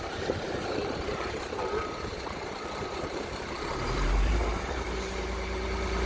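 Garbage truck's diesel engine running, with a backup alarm beeping about once a second. About four seconds in, a louder, deeper steady hum comes in.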